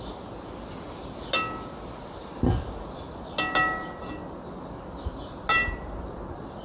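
Glass bowl being knocked while fish is handled over it: a few light glassy clinks, each with a brief ringing tone, the loudest about two-thirds of the way through. A dull knock comes in between the clinks.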